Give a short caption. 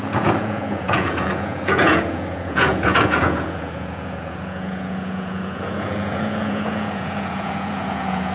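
Caterpillar 320 hydraulic excavator running steadily on its diesel engine while digging laterite soil.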